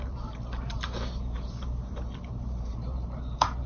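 Someone eating from a takeout container: scattered faint clicks and taps of utensil and container, with a slightly sharper tick near the end, over a steady low hum.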